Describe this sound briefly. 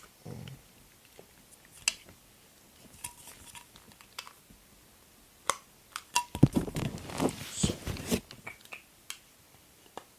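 Close handling noise: scattered clicks and knocks.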